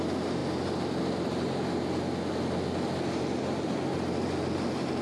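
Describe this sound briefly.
Propeller aircraft's engine droning steadily in flight, heard from inside the cabin: a constant low hum over a wide rush of air noise.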